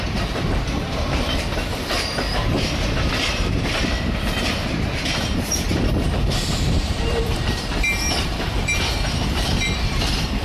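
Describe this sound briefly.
NJ Transit bilevel passenger coaches rolling past with a steady rumble, wheels clacking over rail joints.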